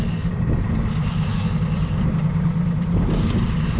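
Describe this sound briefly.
Outboard motor running steadily at low speed.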